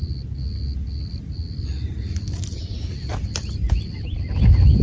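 Wind rumbling on the microphone and handling noise as a small caught bass is unhooked by hand, with a few short clicks and a louder bump near the end. Behind it, a faint high-pitched chirp repeats about twice a second.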